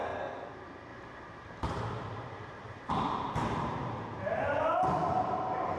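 Wallyball rally in an enclosed racquetball court: four sharp hits of the ball, each ringing briefly off the walls, with players' voices calling out in the second half.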